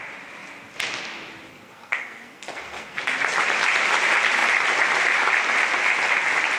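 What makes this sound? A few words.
audience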